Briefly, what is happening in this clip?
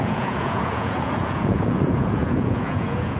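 City street ambience: traffic running on the road beside the pavement, with wind on the microphone.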